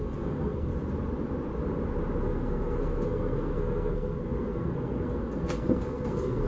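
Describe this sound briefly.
Cabin noise inside a Mercedes-Benz Conecto G articulated city bus on the move: steady engine and road rumble with a few short rattles and clicks.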